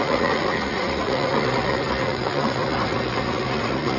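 Metal lathe running with a steady hum while two offset parting tools cut a bushing off the turning round bar stock.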